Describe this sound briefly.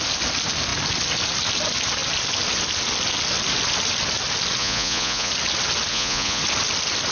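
Heavy rain pours steadily.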